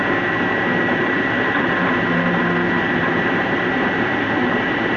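Prusa i3 3D printer printing: its stepper motors move the print head and bed in short, changing pitched tones over the steady rush of the hotend's cooling fans, with a thin steady high whine.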